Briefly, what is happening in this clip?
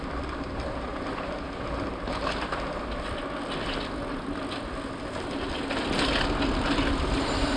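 Wind noise on the microphone and tyre rumble from a mountain bike rolling along a rough asphalt street.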